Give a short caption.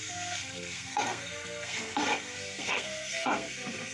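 Wooden spatula scraping and knocking against a wok in repeated strokes while stir-frying, over a steady sizzle of hot oil.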